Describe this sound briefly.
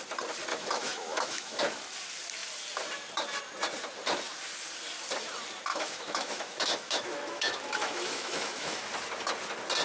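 Metal ladle clanking and scraping against a wok as egg fried rice is stir-fried, over a steady sizzle from the hot wok.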